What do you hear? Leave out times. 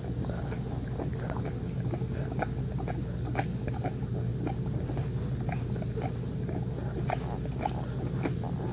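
Newborn Newfoundland puppies nursing and sleeping against their mother: soft, irregular little clicks and snuffles over a steady low hum and a faint high whine.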